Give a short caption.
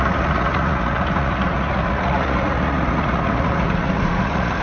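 Case IH 7210 Magnum tractor's six-cylinder turbo diesel engine running steadily at a low, even speed with a deep hum.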